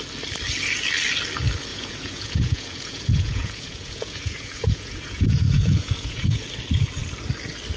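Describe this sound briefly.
Food sizzling in a small pot on a portable butane camping stove.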